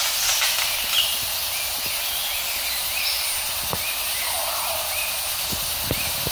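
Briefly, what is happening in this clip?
Shallow forest stream running with a steady hiss, broken by a handful of sharp clicks.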